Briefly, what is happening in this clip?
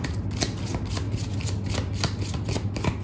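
A deck of tarot cards shuffled by hand.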